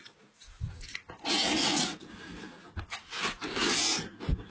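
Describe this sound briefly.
Close-miked eating sounds: meat being pulled by hand from a cooked goat's head in a wet, spicy sauce.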